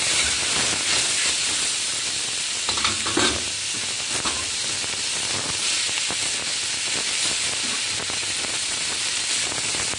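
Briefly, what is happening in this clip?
Sliced mustard green stems and mushrooms sizzling as they are stir-fried in a stainless-steel wok, with a metal spatula scraping and turning them against the pan.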